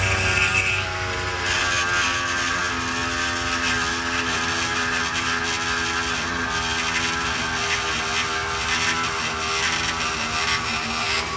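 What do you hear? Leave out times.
Pneumatic air saw cutting through a high-tensile steel bolt.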